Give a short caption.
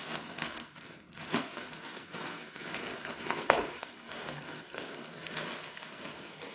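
Plastic packaging bags crinkling and rustling continuously as they are handled and unwrapped, with many quick crackles.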